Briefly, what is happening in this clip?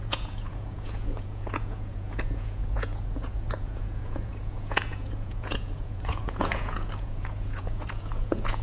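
Close-miked biting and chewing of chewy dried baked sweet potato strips: many short, scattered wet mouth clicks and smacks, with a steady low electrical hum underneath.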